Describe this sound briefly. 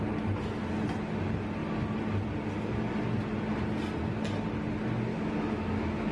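A steady mechanical hum with a low rumble from running workshop equipment, with a few light clicks and knocks of a sheet-steel repair panel being handled and laid against the car body.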